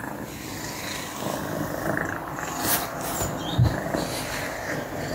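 Domestic cat purring faintly and steadily as it rubs against a person's leg. A short low thump about three and a half seconds in.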